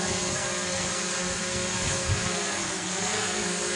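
Small folding quadcopter drone hovering indoors, its propellers giving a steady whine that dips slightly in pitch about three seconds in as it is brought down to land.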